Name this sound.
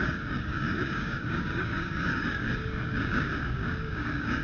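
motocross bikes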